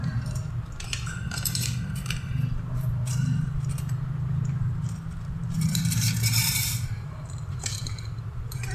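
Metal engine parts clinking and knocking as a motorcycle cylinder head is fitted onto the cylinder by hand: scattered sharp clinks, with a short metallic rattle about two-thirds of the way through. A steady low hum runs underneath.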